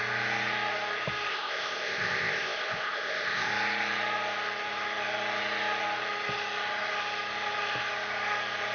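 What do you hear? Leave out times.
Proctor Silex stick blender running in one long continuous burst, its motor whining steadily as it blends lard, lye and water soap batter that is still liquid, not yet at trace.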